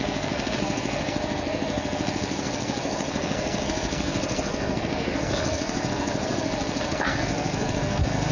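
An engine running steadily with an even, rapid pulse. There is a brief short call about seven seconds in and a single knock near the end.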